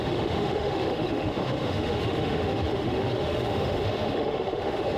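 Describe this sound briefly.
Tank cars of a freight train rolling past, steel wheels on the rails making a steady, continuous clatter.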